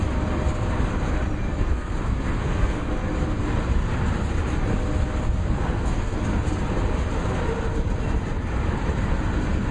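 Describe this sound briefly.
Loaded railroad tank cars of a freight train rolling past, their steel wheels rumbling steadily on the rails with irregular clicking and clacking.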